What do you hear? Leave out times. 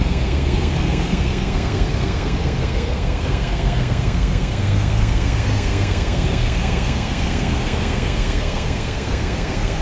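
Street traffic on a wet road: a steady hiss of tyres on wet asphalt and the running of passing cars and trolleybuses, with a few faint gliding whines.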